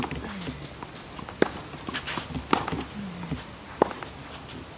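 Tennis ball knocks on a clay court, about five sharp racket hits and ball bounces a little over a second apart, with shoes scuffing on the clay between them.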